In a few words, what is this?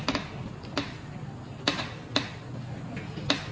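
fiber connector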